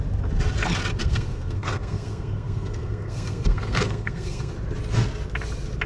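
Knocks, clicks and scrapes of a rope being handled against a fibreglass boat's gunwale, with a sharp thump about three seconds in, over a steady low rumble.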